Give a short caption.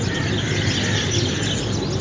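A chorus of many small birds chirping continuously, dense overlapping tweets, over a steady low hum.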